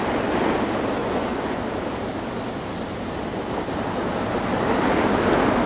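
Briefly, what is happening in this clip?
Sea waves washing.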